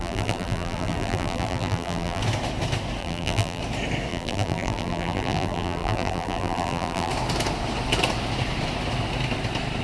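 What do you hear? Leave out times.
Ride-on miniature railway train running along its track, heard from the carriages: a steady engine hum mixed with running noise.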